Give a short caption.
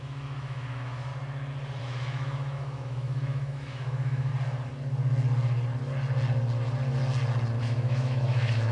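Diamond DA62 twin-engine aircraft taking off, its two Austro Engine four-stroke diesel engines and propellers at full power in a steady, throbbing drone.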